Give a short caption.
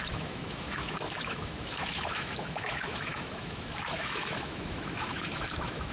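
Footsteps wading through shallow water in a flooded rice paddy.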